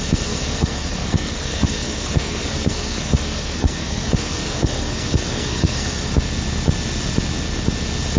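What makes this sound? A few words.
transfer noise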